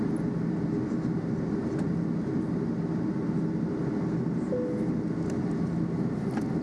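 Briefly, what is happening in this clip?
Steady cabin noise inside an Airbus A330-200 in the climb after takeoff: the drone of its jet engines and rushing air, with a constant low hum.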